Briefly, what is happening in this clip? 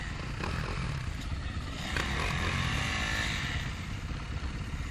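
Dirt bike engines running at low revs.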